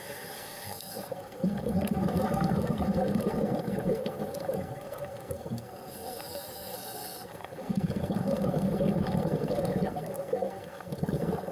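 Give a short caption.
Scuba diver breathing through a regulator underwater. Each breath is a short hiss on the inhale.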